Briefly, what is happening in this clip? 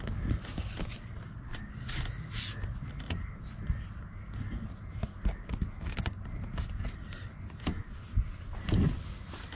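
Playing cards being handled and laid down, scattered light clicks and taps.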